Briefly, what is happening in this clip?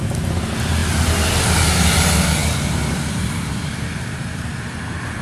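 Street traffic.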